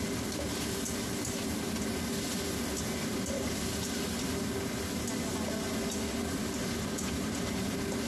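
Diced food sizzling in a nonstick frying pan as a spatula stirs it, with irregular sharp clicks and scrapes of the spatula against the pan.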